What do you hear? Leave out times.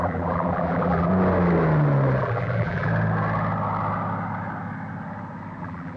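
Curtiss Tomahawk fighters' Allison V-12 engines passing low several times, the engine pitch dropping steeply as each one goes by.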